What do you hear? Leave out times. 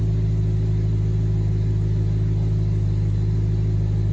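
2015 Audi RS5's 4.2-litre V8 idling through JHM race headers, non-resonated downpipes and a 2.75-inch catback with the exhaust valves open, settled after a cold start.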